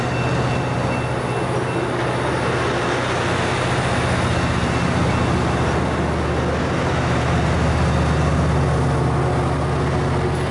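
Pacific Surfliner bilevel passenger cars rolling past with steady wheel-on-rail noise, under the low drone of the train's diesel locomotive, which grows louder toward the end.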